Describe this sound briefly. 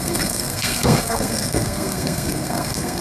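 Matsusaka sirloin steak sizzling on a steel teppanyaki griddle, with a fine crackle of spitting fat.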